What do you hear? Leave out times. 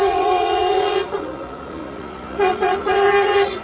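Semi truck air horn blowing two short toots and a long blast.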